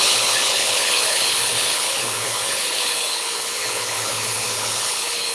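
Electric angle grinder with a wire wheel running against a stick-welded root pass on steel plate, brushing off the slag. It gives a steady whine over a harsh hiss.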